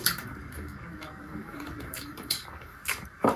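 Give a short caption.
Someone biting and chewing chicken feet close to the microphone, with many irregular sharp crunches and clicks.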